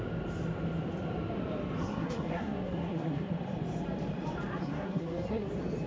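Steady running noise of a Shenzhen Metro Line 3 train heard from inside the carriage, a continuous rumble with a low hum and faint whine, with faint passenger voices mixed in.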